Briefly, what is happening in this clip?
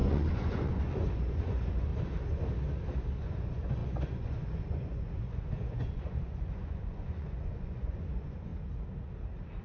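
Covered hopper cars of a freight train rolling past close by, the wheels rumbling along the rails.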